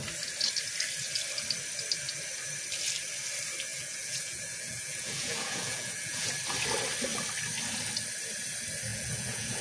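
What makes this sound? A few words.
faucet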